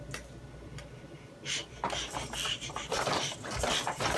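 Plastic toys on a baby's activity centre clacking and rattling as she bats at them: a couple of faint clicks at first, then a run of louder, irregular knocks from about halfway through.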